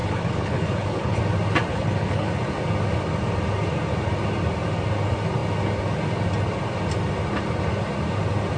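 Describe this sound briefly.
Chopsticks clicking against a small bowl now and then as something is stirred and mixed, over a steady low hum of kitchen noise.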